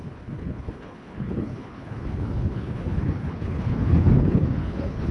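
Wind buffeting the microphone: an uneven, gusty low rumble that drops off about a second in, then builds again to its strongest a little before the end.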